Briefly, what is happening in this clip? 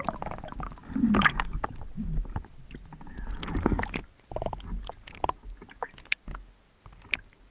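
Muffled underwater water noise heard through a GoPro's waterproof housing: the sloshing and rush of a freediver moving through the water, with many scattered sharp clicks.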